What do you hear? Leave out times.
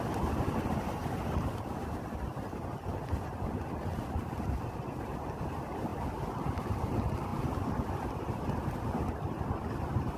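Strong sea wind buffeting the microphone over rough surf breaking on the beach, a steady rush of noise with no distinct single crashes.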